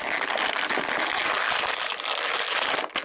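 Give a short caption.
Plastic toy packaging crinkling and crackling continuously as an action figure is worked free of its packaging.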